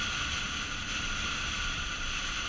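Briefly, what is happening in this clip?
Steady cabin noise of a Citroën Jumper van driving at speed on a rain-soaked motorway: engine and tyres running through standing water, with rain and spray on the body.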